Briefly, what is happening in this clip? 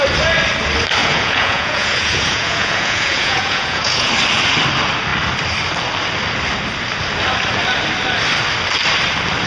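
Ice hockey play: skates scraping across the ice and sticks and puck clacking.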